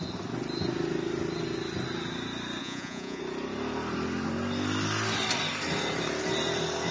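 A motor vehicle's engine running close by, its pitch gliding up and down as it passes.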